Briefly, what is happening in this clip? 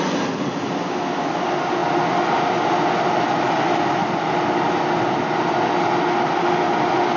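ICE 2 (DB Class 402) train moving slowly along the platform.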